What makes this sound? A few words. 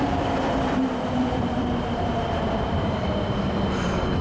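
subway train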